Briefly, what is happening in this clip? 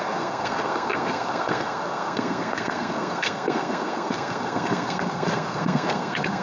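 Footsteps of a hiker walking a rocky trail strewn with dry leaves.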